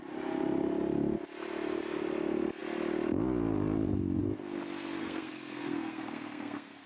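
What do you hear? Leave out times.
Husqvarna SMR 630 supermoto's single-cylinder four-stroke engine, heard from on board, rising and falling in pitch as it pulls through the gears at low speed.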